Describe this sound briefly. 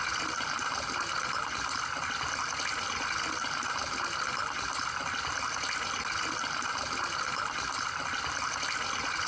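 Aquarium water bubbling and trickling steadily, the sound of the tank's filter running.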